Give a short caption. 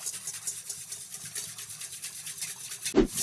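Wire whisk beating a thin liquid mixture in a stainless steel bowl.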